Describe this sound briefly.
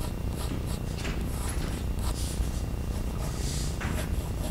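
Graphite lead holder sketching on paper: a run of short, scratchy pencil strokes across the sheet.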